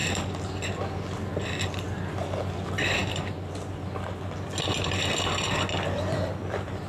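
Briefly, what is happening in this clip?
Hard white banslochan (tabashir, bamboo silica) pieces being bitten and crunched between the teeth close to the microphone. The crunches come irregularly.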